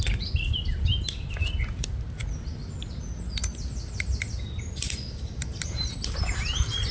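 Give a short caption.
Songbirds singing.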